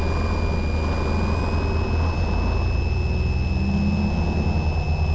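Light single-engine piston airplane's engine droning in the cockpit during the final approach, with a steady high whine above it that rises slightly about a second in. Near the end the drone turns into a slower, pulsing beat.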